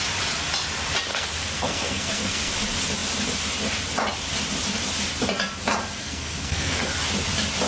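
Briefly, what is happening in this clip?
Vegetables sizzling and frying in a wok over a gas flame, with a metal ladle scraping and clanking against the wok as they are stir-fried and tossed.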